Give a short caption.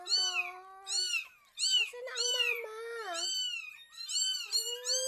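A litter of young kittens mewing constantly: many short, high-pitched, arching cries overlapping one another with hardly a pause.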